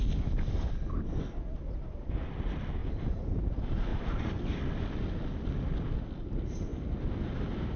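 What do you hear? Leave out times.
Wind buffeting the microphone of a camera held out in flight under a tandem paraglider: a loud, rough rumble that swells and eases in gusts.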